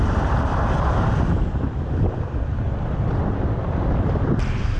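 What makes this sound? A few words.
pickup truck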